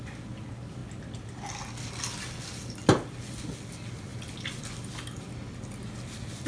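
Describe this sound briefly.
Eating sounds at a table: paper burger wrappers rustling and handled, mouth and chewing noises, with scattered clicks and knocks.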